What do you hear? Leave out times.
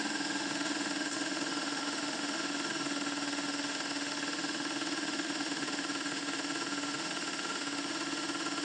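Hydraulic press's pump motor running steadily while the ram crushes a motorcycle helmet under rising load.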